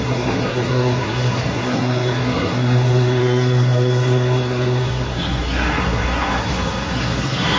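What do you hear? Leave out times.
Diesel-electric locomotive engine droning steadily as an EMD GT38AC runs light at slow speed, over a background of traffic noise.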